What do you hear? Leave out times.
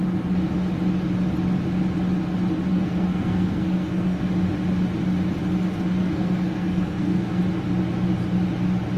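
Jet airliner in flight heard from inside the cabin: the turbofan engines and airflow make a steady low hum over an even rush of noise.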